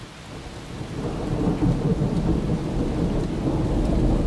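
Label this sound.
thunderstorm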